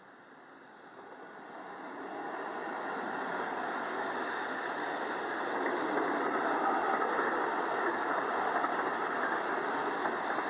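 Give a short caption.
Freight train of tank wagons passing close by, its steel wheels rolling on the rails.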